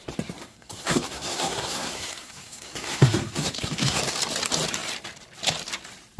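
Newspaper packing paper rustling and crinkling as a hand digs through it in a cardboard box, with a few knocks from the box and the boxed parts inside.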